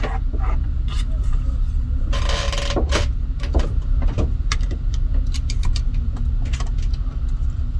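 Light handling sounds: scattered small clicks and taps, with a short rustle about two seconds in.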